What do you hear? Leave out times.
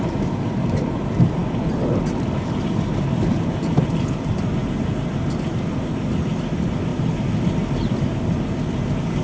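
A moving car's engine and tyre road noise as a steady low rumble.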